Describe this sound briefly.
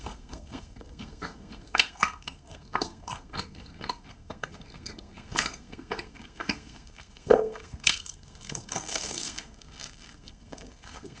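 Close-miked eating of a chocolate-coated croissant.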